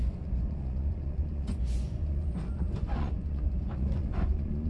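Bus diesel engine running low and steady, with short hisses of the air brakes near the start and about one and a half seconds in.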